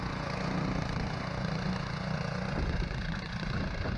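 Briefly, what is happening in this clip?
Small petrol rotavator's single-cylinder engine running at raised revs under load, its rotating tines engaged and churning through soil. A thin steady whine sits above the engine.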